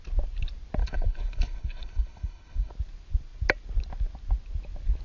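Handling noise at the microphone: irregular low thumps with scattered sharp clicks, as a slippery snagged pike is wrestled in the hands.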